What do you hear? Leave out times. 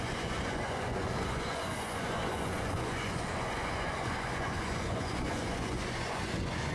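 Container freight train passing close by.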